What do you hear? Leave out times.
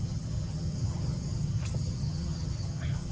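A steady, high-pitched chorus of insects droning without a break, over a low steady rumble.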